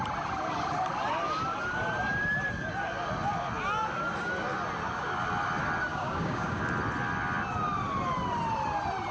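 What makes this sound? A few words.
siren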